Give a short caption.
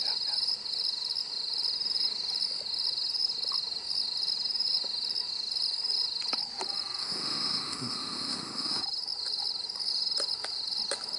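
Night chorus of crickets: a continuous high-pitched pulsing trill.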